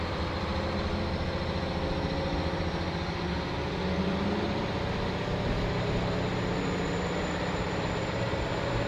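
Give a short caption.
KiHa 40 diesel railcar's engine working under power, heard from inside the car over the rush of wheels on rail.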